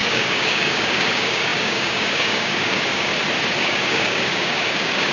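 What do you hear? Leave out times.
Spark plug wire boots being handled and pushed onto a distributor cap.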